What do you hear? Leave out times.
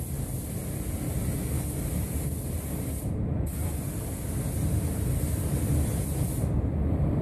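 Compressed-air paint spray gun hissing steadily as paint is sprayed, the hiss cutting out briefly several times as the trigger is let go, over a steady low rumble.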